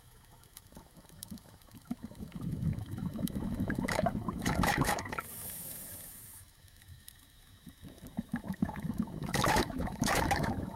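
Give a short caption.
Scuba diver breathing through a regulator underwater.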